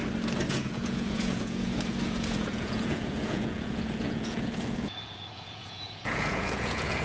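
Heavy tracked vehicle's engine running loudly, cutting in suddenly after a moment of silence and dropping to a quieter stretch just before the end. Near the end a battle tank drives up the slope, its engine joined by a thin high squeal and rattling from the tracks.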